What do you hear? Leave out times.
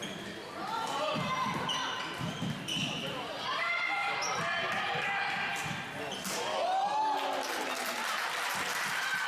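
Indoor floorball game sounds echoing in a sports hall: players' shouts and calls, with the knocks of sticks striking the plastic ball and the floor.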